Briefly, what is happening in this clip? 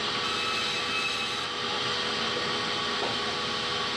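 Sawmill band saw running and ripping a hardwood log into planks: a loud, steady noise with a constant whine.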